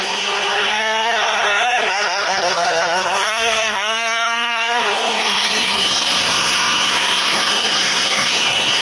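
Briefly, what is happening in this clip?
Several radio-controlled racing powerboats running flat out, their high-pitched engine notes overlapping.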